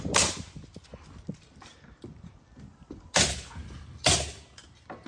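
Nails being driven into wood wall framing: four loud, sharp bangs, two close together at the start and two more about three and four seconds in, with a few fainter knocks between them.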